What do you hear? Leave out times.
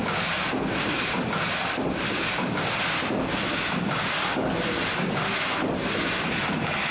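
Water-powered vertical frame saw cutting through a log.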